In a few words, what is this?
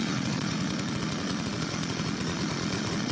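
chainsaw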